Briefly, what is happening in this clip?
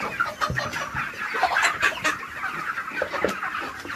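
A large flock of white broiler chickens clucking and cheeping together in a continuous, dense chatter, with a few short clicks scattered through it.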